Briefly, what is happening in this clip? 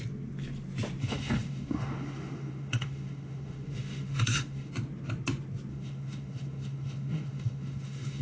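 Small metallic clicks, taps and scrapes of a screwdriver working at the metal shell on a 3.5-inch hard drive.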